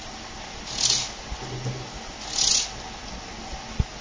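Kitchen knife slicing small pieces off a raw peeled potato held in the hand: two short crisp cuts, with soft knocks near the start and end as pieces drop onto a plate.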